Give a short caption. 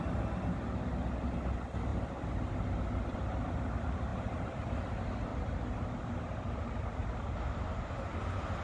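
Class 43 HST power car's MTU V16 diesel engine running steadily with a deep hum.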